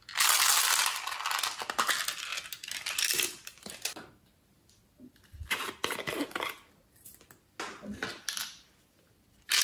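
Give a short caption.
Sprinkles and small beads shaken out of plastic ice-cream-cone containers onto slime in a glass dish, with the containers handled.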